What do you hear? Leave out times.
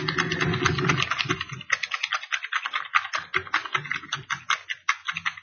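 A lock pick scraping and clicking rapidly against the pins of a Master Lock No. 3 laminated steel padlock held under a tension tool.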